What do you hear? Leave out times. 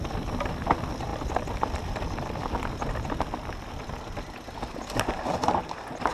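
Mountain bike descending a rough dirt-and-stone singletrack. Wind buffets the helmet camera's microphone in a steady low rumble, while the tyres crunch over the trail and the bike rattles over bumps.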